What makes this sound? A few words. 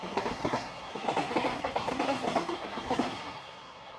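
freight train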